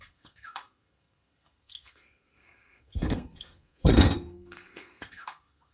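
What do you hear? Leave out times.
Handling noise from a plastic boost-control solenoid and its electrical connector being held and pressed by hand: a string of short thunks and clicks.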